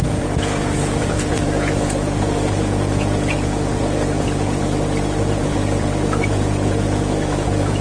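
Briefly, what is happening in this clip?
Steady electric hum of marine aquarium pumps, holding several fixed tones.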